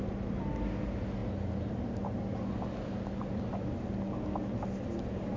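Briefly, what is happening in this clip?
Steady low hum and rumble of room background noise, with a few faint scattered clicks.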